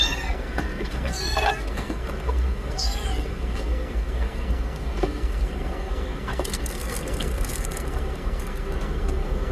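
Newborn kittens mewing: three short, thin, high-pitched cries in the first few seconds, the second the loudest, then a brief rustle later on.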